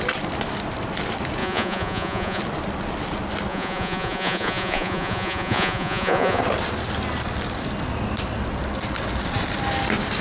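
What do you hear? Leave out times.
Plastic bubble wrap crinkling and packing tape being picked at and peeled off it, heard as irregular sharp crackles and clicks, while a laptop cooling pad is unwrapped.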